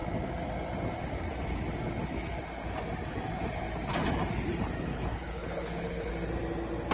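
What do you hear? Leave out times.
2007 Bobcat S220 skid steer loader's four-cylinder diesel engine running as the machine drives and turns.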